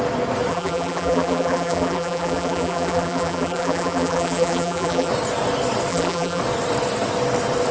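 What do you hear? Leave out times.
Turret lathe running steadily with an aluminium blank turning in its chuck.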